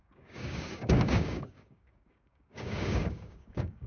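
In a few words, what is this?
canoe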